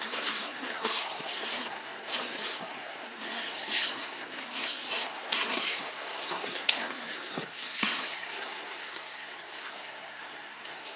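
Water from a hose spray nozzle hissing and splashing onto a soaked rolled-up rug and wet tiled floor, with occasional short taps and squelches from rubber boots on the wet rug. The spray is quieter near the end.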